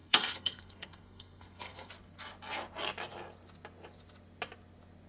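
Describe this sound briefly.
Light clicks and rubbing of small brass SMA connectors and a coax lead being handled and fitted to the nanoVNA's port.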